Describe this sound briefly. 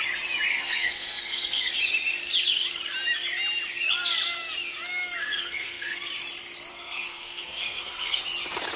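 Many birds chirping and calling at once, a dense chorus of short chirps and quick sweeping notes, over a steady low hum.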